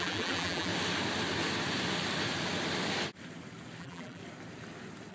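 Loud, steady rushing noise of wind and water aboard a moving fishing boat, which cuts off abruptly about three and a half seconds in to a much quieter low rumble.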